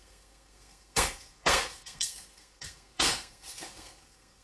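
Knife chopping raw duck into small pieces through the bone: three loud chops with a few lighter knocks between.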